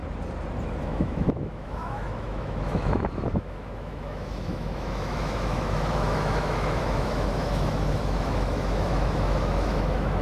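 A heavy truck's engine running, a steady low hum with noise that swells about five seconds in and then holds steady.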